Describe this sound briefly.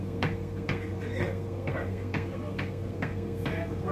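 A man talking over a steady machine hum, with a low drone and a higher steady tone underneath his voice.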